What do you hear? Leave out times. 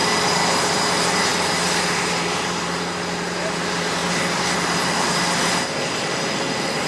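Steady jet-engine roar on an aircraft carrier's flight deck, with a constant high whine and a low hum.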